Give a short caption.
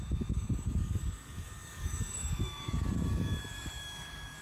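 Electric RC airplane's brushless motor and propeller whining steadily as it flies low past.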